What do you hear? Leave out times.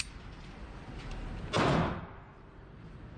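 Gunshots echoing in an indoor shooting range.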